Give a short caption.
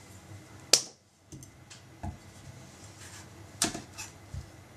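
Kitchen knife cutting a kabocha squash on a wooden cutting board: the blade grates through the hard rind and dense flesh, and each stroke ends in a knock on the board, repeated at irregular intervals.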